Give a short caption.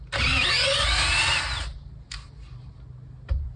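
Power drill running in bursts.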